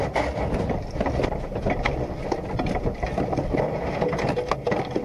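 Muffled in-car sound of a Citroën DS3 R3T rally car in deep snow: a low rumble with many small knocks and clatters. It cuts off suddenly near the end.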